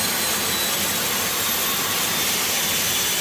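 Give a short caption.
L1011 TriStar APU, a twin-shaft ST6L-73 gas turbine derived from the Pratt & Whitney PT6, running loudly and steadily.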